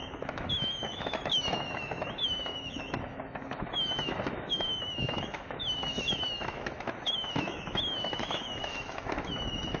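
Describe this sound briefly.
Fireworks and firecrackers going off in a constant barrage of bangs and crackles. Short high whistles that slide down in pitch recur many times through it.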